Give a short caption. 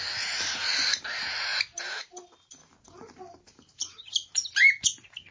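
Baby parrot chicks calling.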